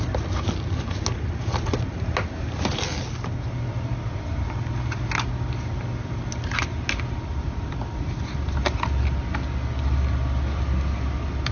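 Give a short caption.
Socket ratchet clicking in short runs as a car battery's terminal clamp nuts are tightened, with scattered sharp metal clicks and taps.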